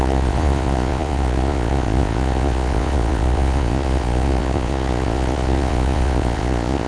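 A steady low hum with a rumbling noise.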